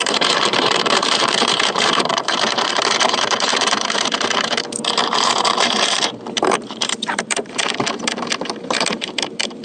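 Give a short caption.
Metal clicks, clinks and rattling from hand tools and shifter hardware as an aftermarket short shifter is bolted back into a Honda Fit's console. There are two longer spells of busy scratchy rattling among the separate clicks.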